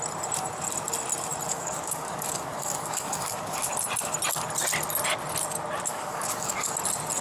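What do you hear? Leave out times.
Two dogs running and playing on grass.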